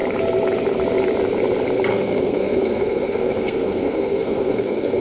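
Hot oil sizzling and crackling steadily as a batter-dipped, oats-coated banana fritter deep-fries in an iron kadai.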